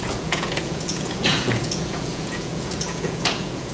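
Laptop keyboard typing: a few irregular key taps and clicks, spaced out rather than in a fast run, over the hum of a classroom.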